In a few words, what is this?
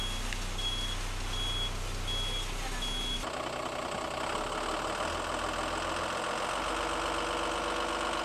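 bus engine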